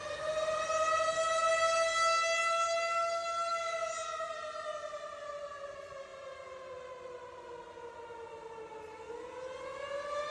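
Outdoor tornado warning siren wailing, a steady tone that slowly sinks in pitch and fades over about five seconds, then climbs back up near the end. It is sounding a tornado warning, calling people to take shelter.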